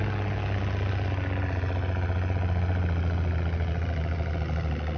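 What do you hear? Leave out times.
Large engine of a heavy ex-military vehicle running steadily at a fast idle.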